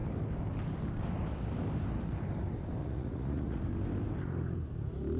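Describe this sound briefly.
Stock Honda CRF110F's small 110 cc air-cooled single-cylinder four-stroke engine run hard around a dirt track, its pitch climbing and falling again and again as the throttle is opened and rolled off, with a few sharp drops where the throttle is chopped. Steady wind noise runs under it.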